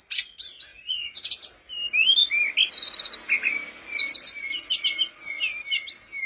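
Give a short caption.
A caged tledekan gunung, a blue-and-orange flycatcher, singing nonstop: a rapid, varied run of high sliding whistles, chirps and trills with only brief breaks.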